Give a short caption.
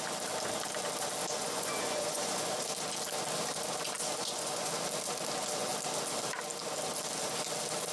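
Wildfire burning through brush and downed logs: a steady hiss of flame with frequent sharp crackles and pops. A steady low hum runs beneath it.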